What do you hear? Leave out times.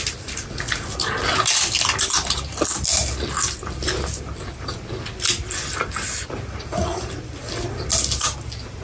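Mukbang eating sounds: two people chewing and eating rice and curry with their hands.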